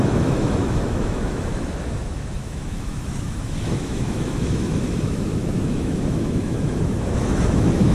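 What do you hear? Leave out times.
Ocean surf breaking and washing up the beach, with wind buffeting the microphone.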